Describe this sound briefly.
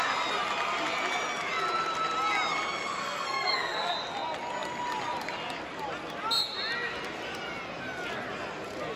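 Arena crowd with many voices shouting and calling out to the wrestlers.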